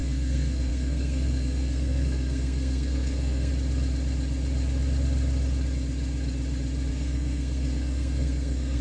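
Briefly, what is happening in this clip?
2000 Lincoln LS 3.9L V8 idling steadily, heard at the tailpipe through Flowmaster 40 mufflers with the resonators deleted and replaced by straight pipe.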